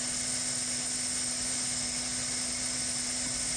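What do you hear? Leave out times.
Steady machine hiss with a constant low hum underneath, as from a blower or motor running.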